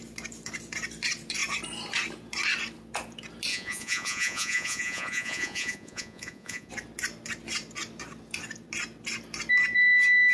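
Utensil scraping and stirring thick cream cheese and pesto in a bowl, a quick run of short rubbing strokes. Near the end, an oven beeps once, a steady high tone about a second long, signalling that it has finished preheating.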